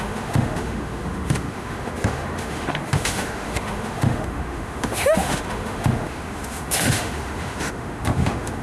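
A rubber soccer ball being kicked on artificial turf: a series of sharp taps about once a second as it is dribbled and shot. A short gliding squeak comes about halfway through.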